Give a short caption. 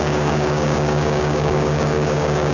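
Airboat's engine and air propeller running at a steady cruising speed, a loud, even drone with a strong low hum that holds without change.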